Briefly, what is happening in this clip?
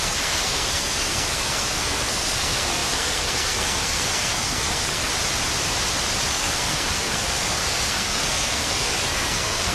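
Wind through quaking aspen leaves: a steady, even rustling hiss with a low rumble underneath.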